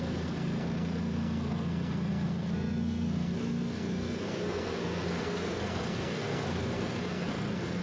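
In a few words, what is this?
diesel train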